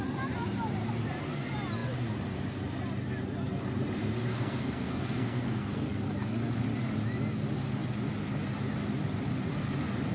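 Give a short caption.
Surf washing on the shore under a steady engine drone from jet skis out on the water, with voices of people in the sea calling out now and then.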